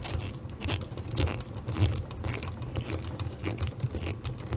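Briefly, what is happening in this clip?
Metal screwdriver turning a small screw into a plastic toy figure's leg, with faint irregular clicks and ticks from the screw and from plastic parts being handled.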